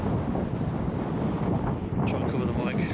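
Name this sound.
wind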